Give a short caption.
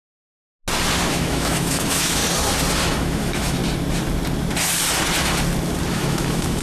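Soft-crusted red bean and chestnut bun squeezed and pulled apart by hand: rustling of the crust and soft tearing of the crumb.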